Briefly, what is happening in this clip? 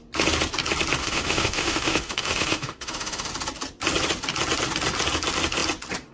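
1980 IBM Selectric III electric typewriter typing quickly, its typeball striking cardstock in a dense run of sharp clacks, broken by short pauses several times.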